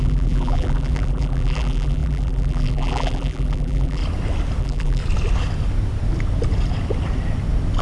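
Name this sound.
kayak paddle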